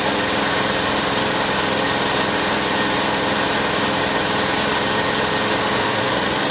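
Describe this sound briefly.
Mini rice mill running steadily under load, a loud, even mechanical whirring as it husks paddy and pours milled rice from its spout.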